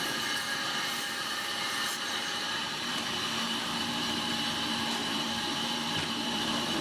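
Butcher's band saw running with a steady whine as its blade cuts through a bone-in dry-aged beef short loin into porterhouse steaks.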